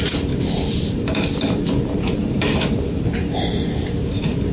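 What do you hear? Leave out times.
Small irregular metallic clicks and ticks of a hex key turning bolts into the metal plates of a desktop CNC router.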